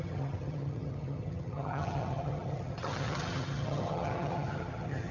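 Men's voices talking indistinctly in a large echoing sports hall, over a steady low hum. A single sharp knock about two and a half seconds in.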